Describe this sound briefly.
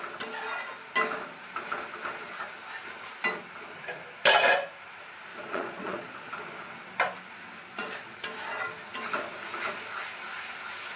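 Spice masala paste frying and sizzling in oil in a metal kadhai, stirred and scraped with a wooden spatula in many short scrapes and taps.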